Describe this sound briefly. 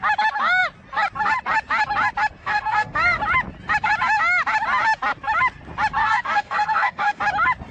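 A large flock of snow geese honking: a dense, continuous clamour of many overlapping calls.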